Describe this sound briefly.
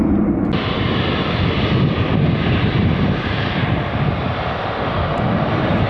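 Departing airliner's engines at high power, a steady loud rush of engine noise.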